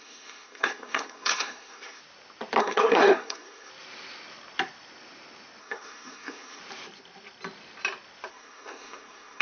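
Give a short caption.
Scattered sharp clicks and clatter of small plastic and metal parts, a fuel filter bracket and its wire clips, being worked loose by hand.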